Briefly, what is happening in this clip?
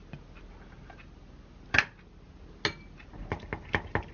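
Utensils knocking against a glass mixing bowl.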